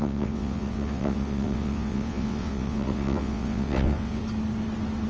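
Chevrolet Suburban idling with a steady low hum, a few small clicks as the driver gets in, and the driver's door slamming shut about four seconds in.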